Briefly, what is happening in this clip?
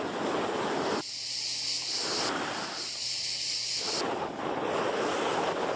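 Ionian Sea surf, waves breaking and washing up a sandy beach in a steady rushing wash.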